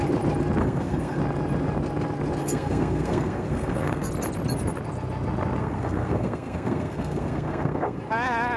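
Go-kart's small engine running steadily under way, with wind on the microphone. Near the end comes a brief high, wavering sound.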